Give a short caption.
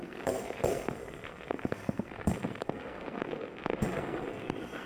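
Many distant fireworks and firecrackers going off across a town, a near-continuous irregular crackle of pops and bangs.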